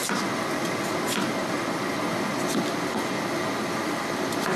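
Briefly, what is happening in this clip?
A few sharp knocks of a steel cleaver on a wooden cutting board as cubed potatoes are chopped and gathered, over a steady hum of background noise.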